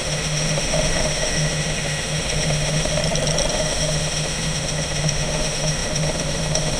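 Steady underwater noise picked up through a waterproof fishing camera's housing: a fine, fast rattle with a low hum and a thin high whine, unchanging throughout.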